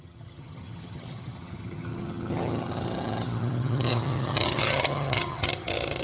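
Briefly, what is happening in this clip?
Motorcycle engines, several bikes in turn, riding through a tight bend. The engine note falls as a bike slows into the corner and climbs through quick gear changes as it pulls away. The sound switches abruptly from one bike to the next a few times.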